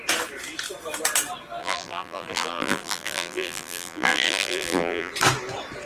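Trading cards being handled and set down on a table: faint light rustles and clicks, with two sharper taps about a second apart near the end.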